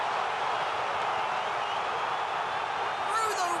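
A large arena crowd cheering in a steady, loud wash of many voices.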